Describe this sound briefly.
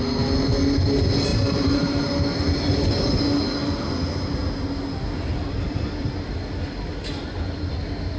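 A green low-floor city tram running past close by.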